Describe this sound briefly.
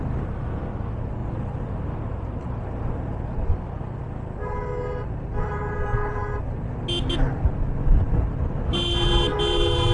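Yamaha FZ25 single-cylinder motorcycle running along a winding road with a steady rumble of engine and wind.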